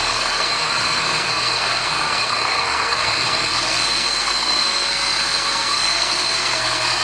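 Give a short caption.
Subaru WRX STI's turbocharged 2.5-litre flat-four idling steadily just after start-up, running a little bit rough. This is the flood-damaged engine's first run on fresh oil, now reading the mass airflow sensor.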